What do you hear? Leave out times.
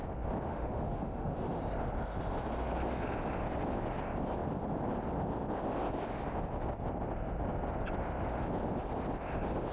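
Steady wind rumble buffeting the microphone of a camera riding downhill at longboarding speed, over the roll of longboard wheels on smooth tarmac.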